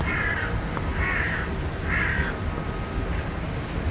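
Three short bird calls, about a second apart, over a faint outdoor background.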